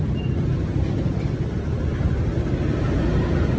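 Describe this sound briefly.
Steady low rumble of road vehicles, with no clear breaks or sharp sounds standing out.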